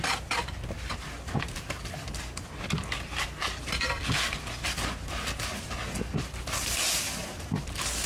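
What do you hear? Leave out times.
Digging in dry, loose soil: short scraping strokes as the dirt is loosened and scooped.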